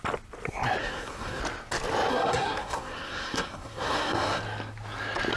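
Boots clacking and scraping on loose rock while scrambling up a stony path, with sharp knocks roughly every second and a half. Between the steps comes the hiker's heavy breathing.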